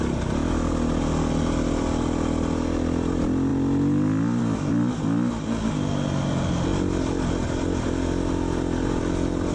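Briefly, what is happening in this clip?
Beta 350 enduro motorcycle's four-stroke single-cylinder engine running under way on a gravel track.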